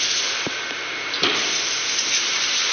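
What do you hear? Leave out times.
Cordless drill work on a metal coffee-table frame: scattered metal clinks and knocks over a steady hiss.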